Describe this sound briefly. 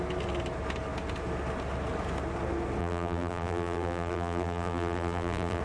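Heavy diesel machinery running steadily under load, a truck crane and a crawler bulldozer working together to lift the bulldozer out of a water-filled ditch, with a steady whine over the engine rumble.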